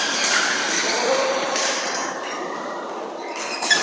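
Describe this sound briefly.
Badminton rally.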